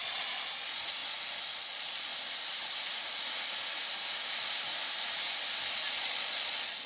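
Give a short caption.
Steam locomotive Whillan Beck of the 15-inch-gauge Ravenglass & Eskdale Railway.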